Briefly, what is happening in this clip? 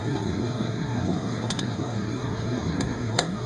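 Light metallic clicks and ticks of a hex driver and small screws against an aluminium motor-mount plate as the screws are driven in, about five in all.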